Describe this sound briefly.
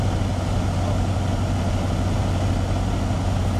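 Fire engine's diesel engine idling, a steady low hum.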